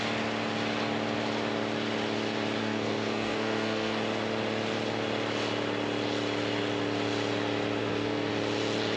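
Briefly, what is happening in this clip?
Gleaner R72 combine running steadily at a constant pitch, first while unloading wheat through its auger.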